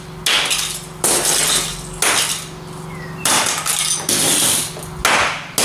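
Steel golf club iron repeatedly smashing the plastic and circuit-board remains of an alarm clock on a concrete floor: about seven sharp hits, roughly a second apart, each with a short decaying tail.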